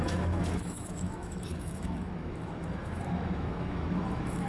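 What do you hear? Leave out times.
Outdoor city ambience along a riverside promenade.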